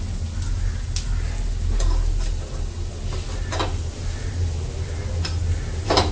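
Steel spoon clicking and scraping against a non-stick appe pan as sweet appams are flipped in their cups: a handful of separate light clicks, the loudest near the end, over the faint sizzle of the appams cooking in ghee.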